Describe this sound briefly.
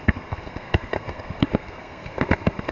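Computer keyboard typing.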